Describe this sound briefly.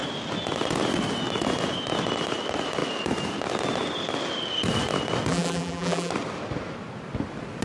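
Fireworks display: a dense, unbroken string of bangs and crackling from bursting shells and rising fountains.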